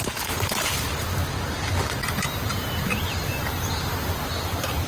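A few sharp crackles as the lid of an instant-noodle cup is peeled back, then a few scattered soft clicks over a steady outdoor background. A faint bird chirp comes about three seconds in.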